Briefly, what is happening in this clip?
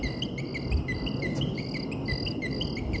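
Crickets chirping in a steady, regular rhythm of short high chirps.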